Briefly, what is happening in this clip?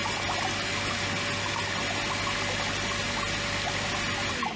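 Electric motor-driven circulation pump running, with a steady low hum, sending water through a hose into a plastic tub where it churns and splashes with air bubbles.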